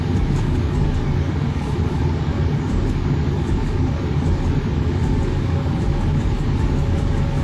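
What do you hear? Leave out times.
Steady low rumbling background noise, even and unbroken, with a faint steady hum.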